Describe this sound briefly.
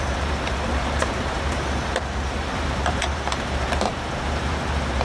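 A few sharp clicks of screwdriver bits and tools being handled in a plastic socket-set case, over a steady low engine hum.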